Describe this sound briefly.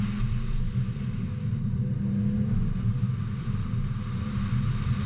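2015 Subaru WRX STI's turbocharged 2.5-litre flat-four running hard through an autocross run, its revs climbing and dropping as the car accelerates and slows between cones, over a steady rush of wind and road noise.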